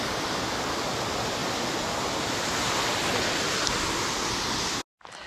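Mountain stream cascading over rocks, a loud steady rush of water. About four and a half seconds in it cuts off abruptly, leaving a much quieter background with a few faint ticks.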